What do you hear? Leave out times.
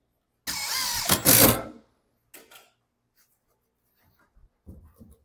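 Cordless drill driving screws through OSB sheathing into a 2x4 frame.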